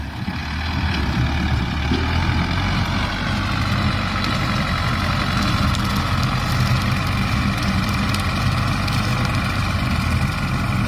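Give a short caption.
Farm tractor engine running steadily as it pulls a rotary mower through grass.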